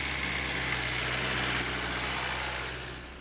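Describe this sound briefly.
Land Rover Defender 90's engine running at low revs as it crawls along a muddy off-road track, growing louder as it comes close.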